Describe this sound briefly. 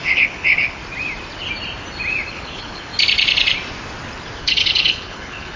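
Northern mockingbird singing: a long run of short notes, each kind repeated many times in quick succession before switching to a new one.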